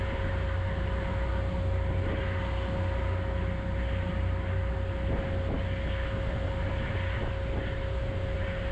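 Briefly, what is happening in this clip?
Ferry's engines running steadily: a deep, unchanging drone with a constant mid-pitched hum over it.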